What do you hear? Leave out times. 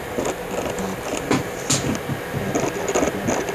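A run of small irregular clicks and knocks.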